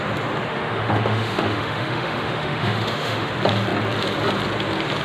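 Butter sizzling in a hot nonstick frying pan as halved burger buns toast cut-side down in it: a steady hiss with a few faint ticks.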